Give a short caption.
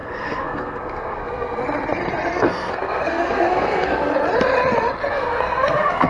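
Axial SCX10 RC rock crawlers' electric motors and geared drivetrains whining, the pitch rising and falling with the throttle as they climb over rock.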